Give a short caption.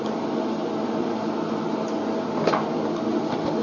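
Steady machine hum with a few light clicks.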